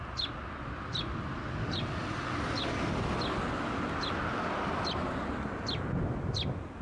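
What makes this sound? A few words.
bird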